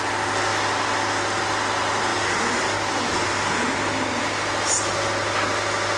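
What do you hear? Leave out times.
A large engine running steadily.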